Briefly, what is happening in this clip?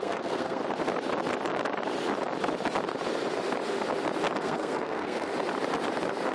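Loud, steady rush of wind buffeting the microphone from a vehicle moving at highway speed, with crackling gusts and the road and vehicle noise underneath.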